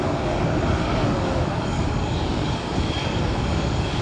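Airbus A319-115 corporate jet's CFM56 turbofan engines running steadily at taxi power as it rolls and turns on the runway. There is a dense rumble, and a faint thin high whine comes in over the second half.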